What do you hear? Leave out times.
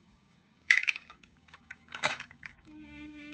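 Large plastic toy building blocks clicking and knocking as a toddler handles them: a few scattered clacks.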